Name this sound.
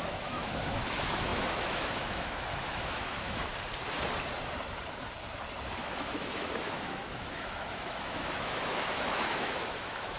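ocean waves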